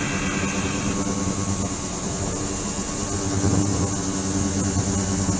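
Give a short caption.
Ultrasonic cleaning tank with circulating water running: a steady hum and hiss with several fixed tones.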